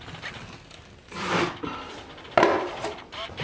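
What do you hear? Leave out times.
A steel drywall mud knife spreading 5-minute setting joint compound across a ceiling patch: a series of short wet scraping strokes with small clicks and taps of the blade.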